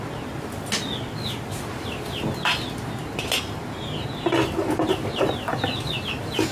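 Chickens clucking and giving many short, high, falling peeps, over a handful of sharp knocks or clacks at irregular moments.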